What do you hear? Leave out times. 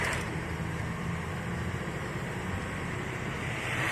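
Bus engine running steadily with road noise.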